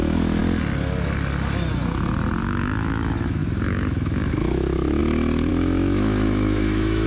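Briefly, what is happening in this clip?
Off-road motorcycle engine being ridden hard, revving up and falling back again and again as the throttle is worked.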